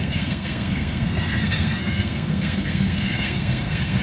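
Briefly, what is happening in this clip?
Freight cars of a Norfolk Southern mixed freight, boxcars and tank cars, rolling past with a steady rumble of wheels on rail, scattered clicks and high-pitched wavering wheel squeal.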